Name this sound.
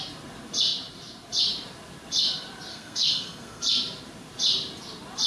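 chirp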